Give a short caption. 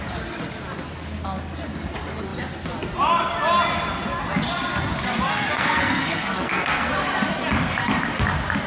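Youth basketball game in an echoing gym: a basketball bouncing on the hardwood court and short sneaker squeaks. Players and spectators call out throughout.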